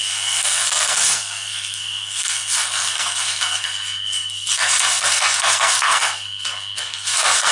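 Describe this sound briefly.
Flour pouring in bursts from paper sacks into a steel mixer bowl, with the crinkle and rustle of the paper sacks.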